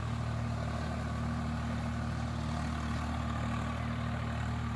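Swaraj tractor's diesel engine running steadily as it drives a rotary tiller, a constant low engine note.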